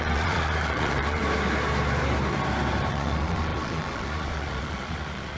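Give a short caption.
Class 150 Sprinter diesel multiple unit passing at low speed.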